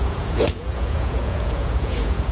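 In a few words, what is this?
clicks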